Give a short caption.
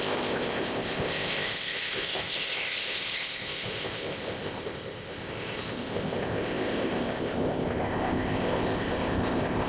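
Freight train of tank cars rolling past close by: a steady rumble and clatter of steel wheels on the rails, with a high, thin wheel squeal now and then.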